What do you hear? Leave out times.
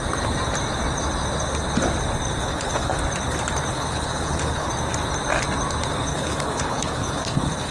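A cat eating from a plastic tray, with small scattered clicks and crunches of chewing, over the steady high-pitched chirring of insects such as crickets.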